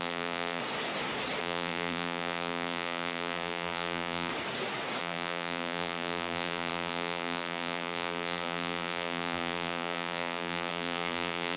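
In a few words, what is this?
chirping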